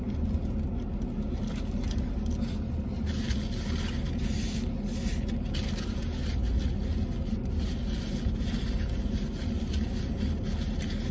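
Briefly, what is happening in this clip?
Steady low hum inside a vehicle cabin.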